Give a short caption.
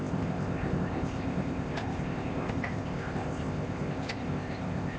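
Low, steady running noise inside a moving train carriage, with a few faint clicks.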